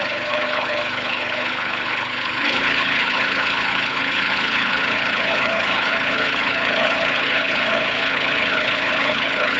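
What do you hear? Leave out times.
Small gasoline engine-driven water pump running steadily, pumping water up from a shallow well, with water splashing out around the pump body.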